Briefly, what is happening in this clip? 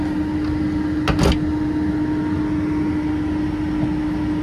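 Steady mechanical hum inside a sleeper-train carriage.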